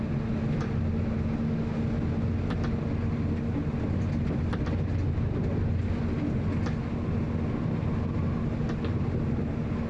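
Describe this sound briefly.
Inside an intercity bus on the move on a wet road: steady engine drone and road noise.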